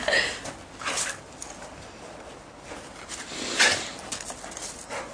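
Feet and a dog's paws crunching on snow: a few short, scattered crunches, the loudest at the start and about four seconds in as the dog jumps up for a snowball.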